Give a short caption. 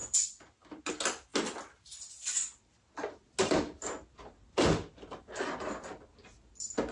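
Small toys and odds and ends being rummaged through and picked out of a plastic storage bin.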